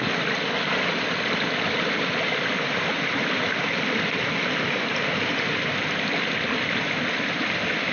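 Shallow rocky creek running over and between stones, a steady rush of water.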